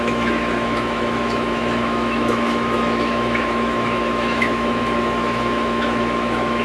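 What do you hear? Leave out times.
Thick cheesecake batter being scraped with a spatula out of a stainless steel mixing bowl into a springform pan: faint soft squishes and scrapes over a steady electrical hum with a fixed tone.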